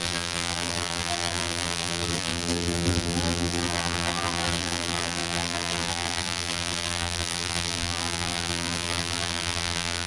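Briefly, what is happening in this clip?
Heavy rain falling steadily on standing floodwater and wet grass.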